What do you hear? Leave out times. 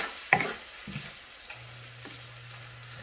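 A stir fry of vegetables and fermented fish sizzling faintly in a frying pan over low heat while the tomatoes cook down.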